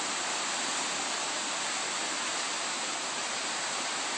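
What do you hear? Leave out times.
River water rushing steadily over shallow rocky riffles, an even, unbroken rush.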